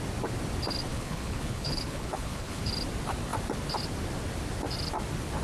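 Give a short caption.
Common pheasant pecking at bird food, a string of sharp irregular taps and clicks, a few louder than the rest.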